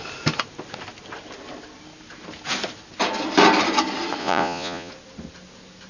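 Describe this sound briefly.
Handling knocks and clicks.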